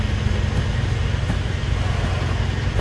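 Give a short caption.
A pickup truck's engine idling, a steady low sound that runs on unchanged.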